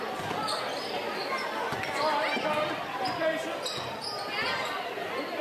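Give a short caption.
Basketball game in a gym: a ball dribbled on the hardwood court, with players and spectators shouting and calling out throughout.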